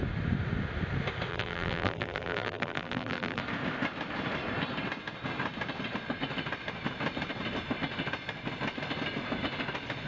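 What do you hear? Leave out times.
Passenger train hauled by a ChS4T electric locomotive passing at about 60 km/h, its coaches' wheels clicking rapidly and steadily over rail joints and points.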